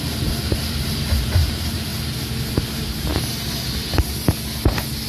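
Steam hissing steadily from a pot of beans cooking on the gas stove, with a few light knocks in the second half.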